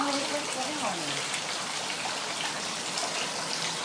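A faint, low voice murmuring in the first second and a half, then only a faint steady hiss of background noise.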